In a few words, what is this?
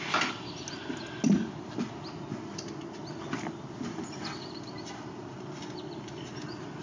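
socket wrench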